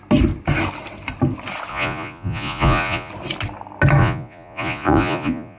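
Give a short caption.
Raw seasoned chicken pieces being stirred and turned in a pot with a silicone spatula: irregular knocks and scrapes of the spatula against the pot and the meat, with the wet sound of the pieces moving.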